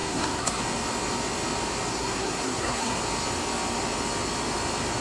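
Steady mechanical hum and hiss, like an air conditioner or fan running, with a couple of faint clicks about half a second in.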